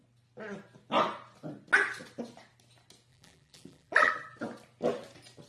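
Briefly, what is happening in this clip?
Corgi puppy barking in play at a ball.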